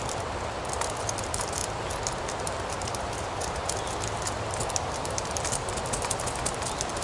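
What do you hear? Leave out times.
Fingers typing on a laptop keyboard.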